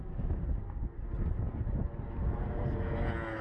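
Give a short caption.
Racing sport bikes passing at high revs, the engine note falling as each goes by.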